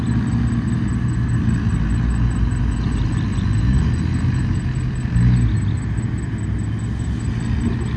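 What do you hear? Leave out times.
Komatsu bulldozer's diesel engine running steadily with a low rumble.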